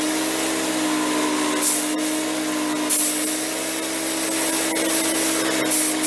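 Top Craft TCK 182 portable air compressor running with a loud, steady hum; the owner says it apparently has no tank, so it must run continuously. Compressed air hisses from the blow nozzle in bursts: a short one about two seconds in and a longer one from about three to six seconds in.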